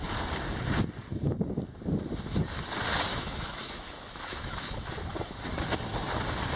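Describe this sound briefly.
Wind buffeting the microphone of a camera carried by a moving skier, a gusty low rumble over a steady hiss of skis sliding on packed snow.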